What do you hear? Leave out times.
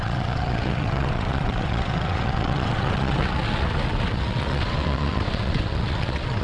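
Go-kart engine running at speed, its pitch rising and falling gently over a steady low rumble.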